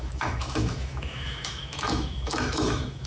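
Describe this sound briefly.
Handling clicks and rattles of a switch and hand tools.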